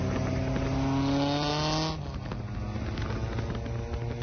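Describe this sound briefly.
Modified Honda Civic engine and exhaust accelerating hard.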